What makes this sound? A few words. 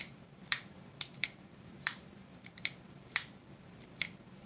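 folding knife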